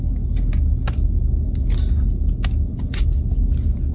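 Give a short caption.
Small clicks and rattles of hand tools and electrical wire being handled as the wire is stripped and worked onto a well pump's pressure switch.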